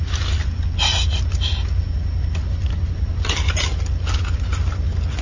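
A few short scraping and clinking handling noises over a steady low rumble.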